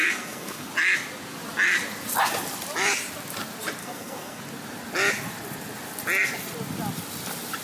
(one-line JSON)
{"title": "Oxford, Oxfordshire, Reino Unido - Upper Fisher Row", "date": "2014-08-14 13:00:00", "latitude": "51.75", "longitude": "-1.27", "altitude": "61", "timezone": "Europe/London"}